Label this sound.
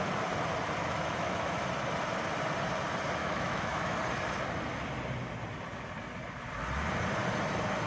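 truck engine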